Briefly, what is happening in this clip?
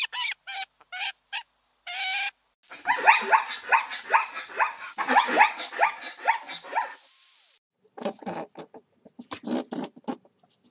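A string of separate animal calls, one after another.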